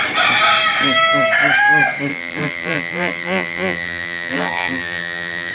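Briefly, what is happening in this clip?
Philippine crow calling close by.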